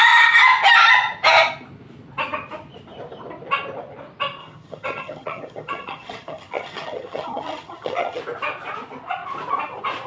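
A rooster crows loudly in a broken call lasting nearly two seconds at the start, then chickens keep clucking and chattering more quietly.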